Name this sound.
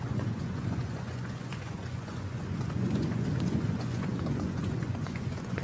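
rain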